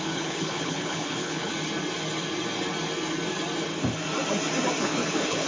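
Stationary Manning Wardle 0-6-0 saddle-tank steam locomotive hissing steam steadily. About three and a half seconds in there is a dull low thump, and then the hiss grows slightly louder.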